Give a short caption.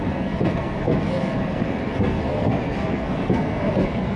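Freight train wagons (covered boxcars and tank wagons) rolling past, with a steady rumble of wheels on rail.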